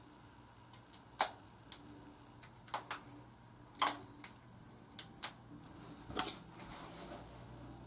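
Small rubber bands snapping as they are twisted around sisterlocks by hand: about eight sharp, irregular snaps, the loudest about a second in, with a faint rustle of hair near the end.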